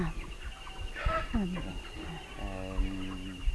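Free-range chickens clucking in a backyard flock, heard behind a woman's brief words and hesitation.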